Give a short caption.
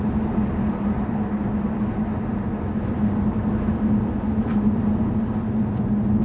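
Vauxhall Monaro V8 running steadily at low road speed with tyre and road noise, heard from inside the car's cabin as a constant low drone.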